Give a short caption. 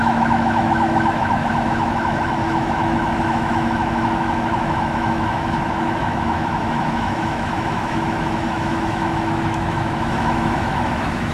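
Steady industrial noise from steelmaking converter plant machinery: a continuous high tone that wavers like a siren.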